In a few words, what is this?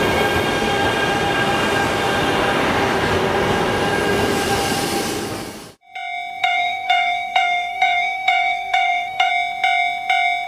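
crossing bell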